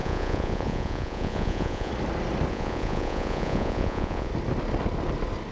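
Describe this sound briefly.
Rental go-kart heard from on board at racing speed: its motor runs continuously, its pitch rising and falling through the corners. Short knocks and rattles from the kart come through over a low rumble.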